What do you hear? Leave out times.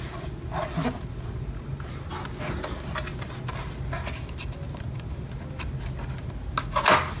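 Handling noise from unboxing: a plastic bag rustling and a projector and its box being moved and set down, with scattered clicks and a few louder knocks.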